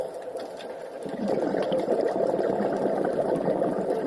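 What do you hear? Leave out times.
Underwater bubbling and water noise, muffled through a compact camera's underwater housing, typical of scuba divers' exhaled regulator bubbles.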